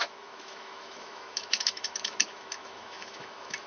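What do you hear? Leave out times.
Kral Puncher Jumbo .25 PCP air rifle being handled and reassembled, its metal action and bottle fitted into the wooden stock: scattered clicks and knocks of metal on wood and metal, some close together. A faint steady hum lies underneath.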